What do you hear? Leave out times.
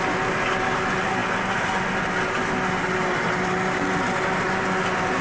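Claas Jaguar 950 forage harvester chopping maize, with a Mercedes Actros truck running beside it to take the chopped silage. The two make a steady machinery drone with a held, humming whine.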